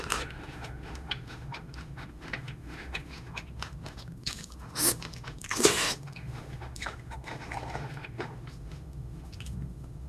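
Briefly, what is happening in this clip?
Close-miked chewing and crunching of raw seafood and noodles from a bowl of cold mulhoe: wet mouth sounds and small crunchy clicks.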